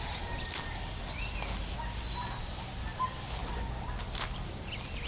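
Outdoor ambience: faint high bird chirps over a steady low rumble, with a sharp click about half a second in and two more near the end.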